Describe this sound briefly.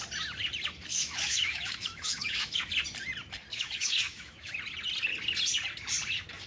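A group of caged budgerigars chirping and chattering continuously.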